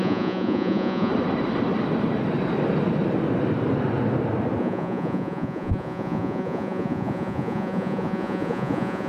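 Steady, loud jet noise from a Boeing 757-200's two Pratt & Whitney PW2037 turbofans at takeoff thrust, slowly losing its higher hiss. One brief knock about six seconds in.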